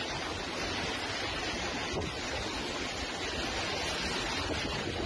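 Storm wind and heavy rain rushing steadily, a violent storm that may be a tornado. A single sharp bang sounds about two seconds in.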